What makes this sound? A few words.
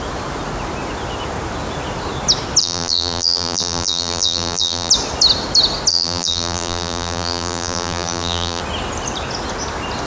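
songbird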